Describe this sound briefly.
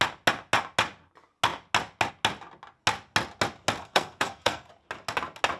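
A hand hammer strikes a thin copper disc over a hollow in a wooden block.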